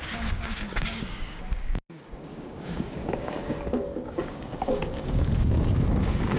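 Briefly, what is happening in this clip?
Mountain bike ridden fast down a dirt trail, heard from a handlebar-mounted camera: wind buffeting the microphone over the rumble and rattle of tyres and bike, loud and steady for most of the time.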